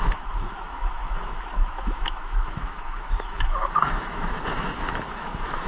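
Water against an aluminum boat hull, with wind noise and a steady low hum, broken by a few light clicks and knocks.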